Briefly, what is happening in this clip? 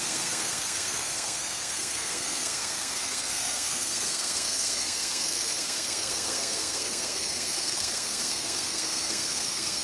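Automatic tunnel car wash running: spinning cloth brushes scrubbing a foam-covered car while water and soap spray, a steady hiss.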